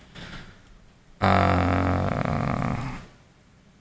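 A man's voice holding a long, level 'uhh' of hesitation for nearly two seconds, starting about one and a half seconds in; otherwise quiet room tone.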